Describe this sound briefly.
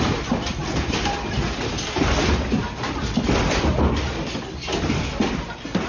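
TV studio ceiling lighting rig and hanging fixtures rattling and clattering without a break as the building shakes in an earthquake.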